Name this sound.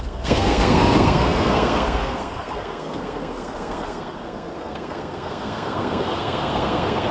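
ocean waves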